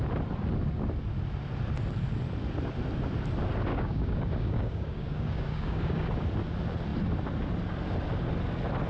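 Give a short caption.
Wind rushing and buffeting over the microphone of a moving vehicle, with its engine running steadily beneath.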